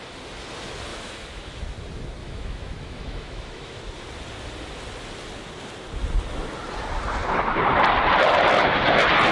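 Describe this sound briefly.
Jet noise from a Blue Angels F/A-18 Super Hornet, whose twin engines grow louder as it approaches low.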